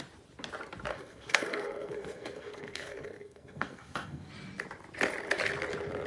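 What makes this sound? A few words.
cat toy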